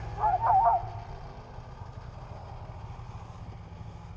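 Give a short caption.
Dog sled running along a packed snow trail: a steady rumbling hiss of the runners and the ride.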